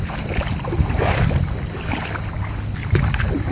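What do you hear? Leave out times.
Golden retriever paddling through shallow sea water.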